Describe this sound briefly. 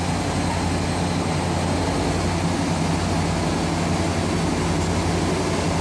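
Passenger train hauled by a VR Dr13 twin-engine diesel locomotive, heard from inside a carriage as it pulls away: a steady low engine drone with tones that rise in pitch.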